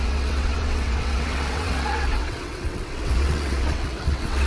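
Jeep crawling slowly over sandstone slickrock: a steady low rumble from the engine and tyres, with a short high-pitched tone near the end.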